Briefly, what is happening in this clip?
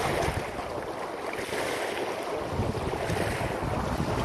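Wind blowing over the microphone in uneven gusts, with waves washing on a rocky shore.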